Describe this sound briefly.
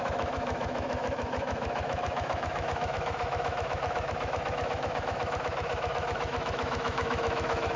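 Kubota RT140 DI walking tractor's single-cylinder diesel engine running steadily under load as it pulls a tillage implement through dry soil, with a fast, even firing beat.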